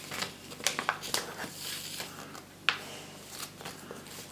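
Paper rustling and crinkling as the pages of a LEGO instruction booklet are handled and turned, with a sharp tick about three seconds in.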